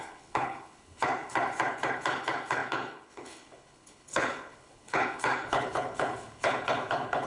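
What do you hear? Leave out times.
Chef's knife chopping ginger on a wooden cutting board: quick runs of knocks against the board, broken by short pauses.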